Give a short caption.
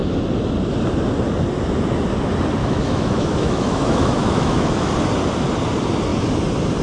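Ocean surf breaking and washing up a sandy beach, a steady rush of waves, with wind buffeting the microphone.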